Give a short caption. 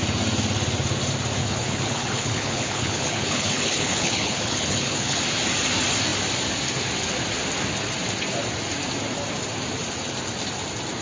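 Heavy rain pouring down and splashing on pavement in a steady hiss.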